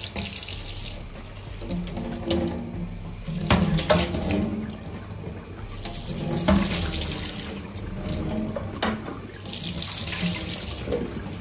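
Kitchen tap running into a stainless steel sink, the water splashing over a flat panel being rinsed under it. The flow comes and goes in spells of a second or two, with a few knocks in between.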